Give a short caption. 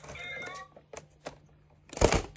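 A meerkat's claws scratching and scrabbling at a cardboard coin-bank box in rapid runs of dry clicks.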